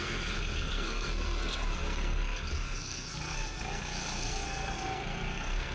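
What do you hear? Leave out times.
Go-kart engine heard from on board, running continuously and rising and falling in pitch again and again as the kart speeds up and slows.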